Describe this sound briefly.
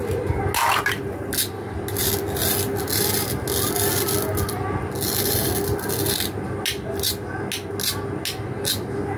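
Plastic toy fruit and vegetable pieces being pulled apart and pressed together by hand: several rasping tears.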